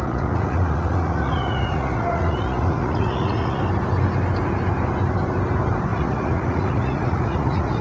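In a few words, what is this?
helicopter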